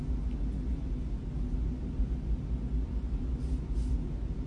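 Steady low rumble of background noise, with two faint soft ticks near the end.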